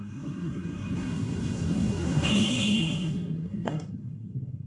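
A motor vehicle going past: its sound swells to a peak about halfway through and then fades, over a steady low hum. There is a sharp click near the end.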